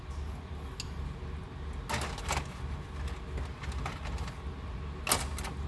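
A few scattered light metallic clicks and taps of hand-tool work on the open cylinder head of a Chrysler 4.7 V8 while a hydraulic lifter is being swapped, over a steady low hum.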